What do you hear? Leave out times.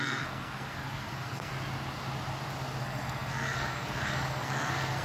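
A crow cawing.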